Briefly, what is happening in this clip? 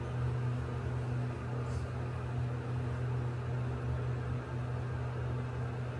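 Mitsubishi-modernised traction elevator descending, heard from inside the cab as a steady low hum of the hoist machine and the car's travel.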